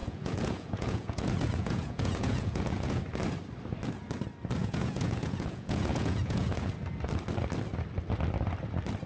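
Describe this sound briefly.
Fireworks display: a near-continuous barrage of rapid bangs and crackles, shell after shell with hardly a gap.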